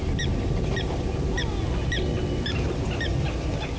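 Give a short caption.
Wild birds calling around a waterhole: short high chirps repeat throughout.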